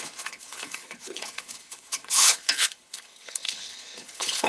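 Handling noises from a home-made cylinder-honing rig with the drill stopped: scattered clicks, light metal knocks and rustling as the sandpaper-wrapped rod is refitted in the cylinder. One louder rustle comes a little after two seconds in.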